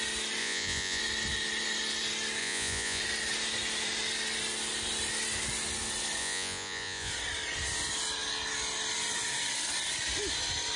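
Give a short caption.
Ryobi 1900 PSI electric pressure washer running with a steady hum while a Chemical Guys foam cannon hisses, spraying shampoo foam onto the car.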